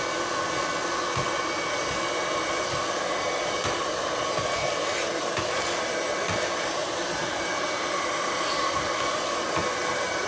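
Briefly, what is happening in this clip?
Household hair dryer blowing steadily on hot, held against thin peel-and-stick wallpaper to heat and stretch it so wrinkles and air bubbles flatten out.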